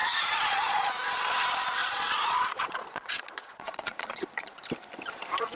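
Small handheld circular saw cutting through a sheet of plywood with a steady whine, stopping suddenly a little under two and a half seconds in. Scattered knocks and clicks from wooden panels being handled follow.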